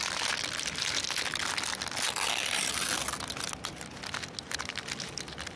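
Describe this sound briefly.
Crinkly wrapper of freeze-dried ice cream being unwrapped by hand.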